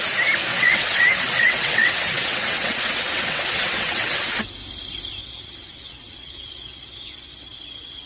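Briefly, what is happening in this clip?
Forest ambience: a steady high insect drone.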